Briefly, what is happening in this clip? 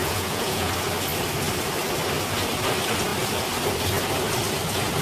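Steady rain, an even unbroken hiss with a faint low hum underneath.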